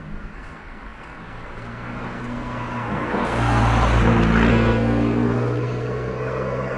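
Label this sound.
motor vehicle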